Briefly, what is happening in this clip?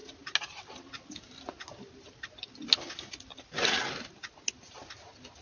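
Close-miked chewing and mouth sounds, with many small sharp clicks of a steel spoon and the eating.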